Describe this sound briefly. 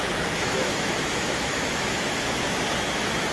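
Steady rushing of a waterfall: an even hiss of falling water that holds at one level throughout.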